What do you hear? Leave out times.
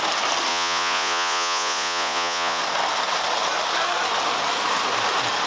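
Spring-driven clockwork mechanism of a Bing O-gauge tinplate locomotive running, a steady whirring and rattling of gears, with the train's wheels clattering along three-rail track.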